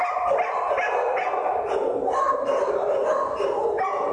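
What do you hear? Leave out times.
Many shelter dogs barking at once: a continuous, loud, overlapping din of barks from the kennel runs.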